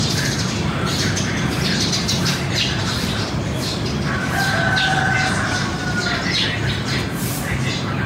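A rooster crows once, a single long call of about two and a half seconds starting around the middle, over light clicks and rustles of vinyl records and paper sleeves being handled.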